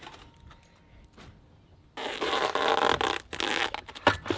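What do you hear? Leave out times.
Duct tape being peeled off a boat engine's air cleaner by hand.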